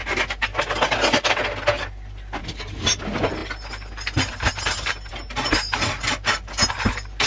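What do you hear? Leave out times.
Clean cutlery and dishes being put away from a dishwasher: knocks and clinks of metal pieces dropped into a kitchen drawer.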